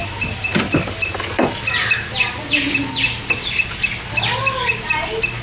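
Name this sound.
ambient noise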